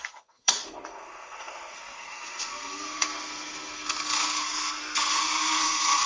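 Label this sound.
wood lathe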